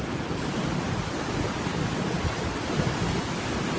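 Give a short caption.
Heavy ocean surf breaking and churning white water washing over a seaside rock pool, a steady unbroken wash of water noise. Wind buffets the microphone underneath.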